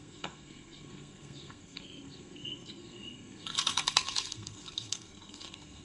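Crunching of a crisp krupuk (Indonesian fried cracker) bitten and chewed: a fast run of sharp crackles lasting under a second just past the middle. Faint short bird chirps sound a little earlier.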